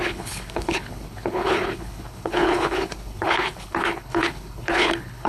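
A spatula scraping crumbled fresh cheese across a wooden cutting board and into a pot of boiling broth. Repeated short scrapes, with sharp taps of the utensil against the board that come thicker in the second half.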